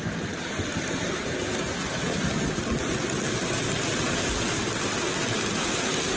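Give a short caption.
Model train running on its layout: a steady whir and rolling noise from the locomotive's small electric motor and the wheels of the freight wagons on the rails.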